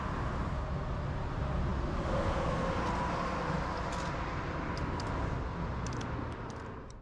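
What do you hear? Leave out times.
Highway traffic on the Pennsylvania Turnpike: cars and trucks passing at speed in a steady rush.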